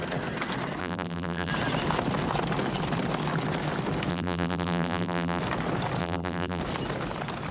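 Hooves of several horses galloping on dry, stony ground: a dense, continuous clatter that swells a little in the middle.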